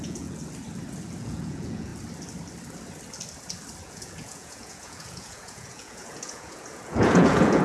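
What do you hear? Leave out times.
Thunder with steady rain falling.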